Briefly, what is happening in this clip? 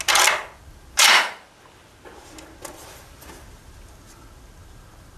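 Sharp metallic clacks of an AK-style 12-gauge semi-automatic shotgun being handled and readied to fire, the magazine and bolt being worked.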